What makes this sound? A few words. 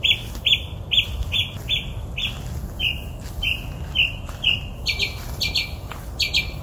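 bird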